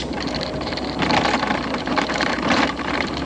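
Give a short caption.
Pride Mobility Pursuit 2 mobility scooter on the move, its electric drive humming steadily under the rolling and rattling of the ride.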